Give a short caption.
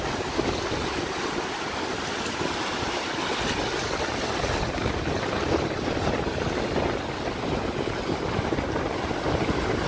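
Surf breaking and washing up the beach, with wind noise on the microphone.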